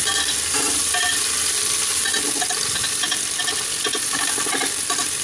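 Sliced onions and green chillies sizzling in hot mustard oil in a pressure cooker over high heat, stirred with a metal spoon that scrapes and taps against the pot again and again.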